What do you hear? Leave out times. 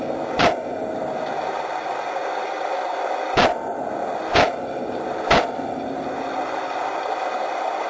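Sledgehammer blows on a steel plate against a ship's hull, heard underwater over a steady background rush.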